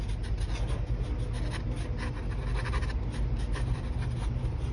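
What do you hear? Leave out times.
Graphite pencil scratching across watercolor paper in short, irregular sketching strokes, over a steady low hum.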